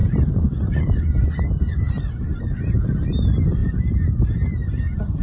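A flock of gulls calling: many short, overlapping high cries, over loud wind buffeting the microphone.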